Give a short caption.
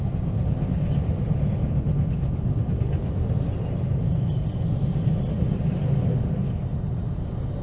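Freight train moving: a steady, loud low rumble.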